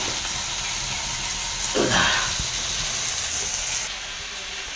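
Steady hiss of a biogas stove burner turned up to full, with vegetables cooking in the kadai above it. The hiss drops away about four seconds in.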